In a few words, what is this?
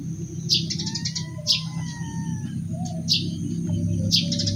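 bird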